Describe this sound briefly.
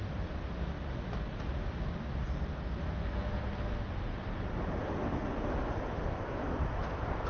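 Car driving through city streets: steady engine and tyre-on-road noise.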